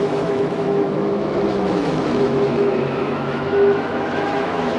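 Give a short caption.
Two Funny Cars' supercharged V8 engines running hard down a drag strip on old race-film audio. It is a steady engine drone.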